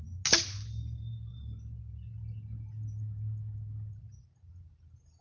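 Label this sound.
air pistol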